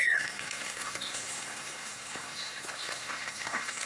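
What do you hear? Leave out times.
Outdoor ambience.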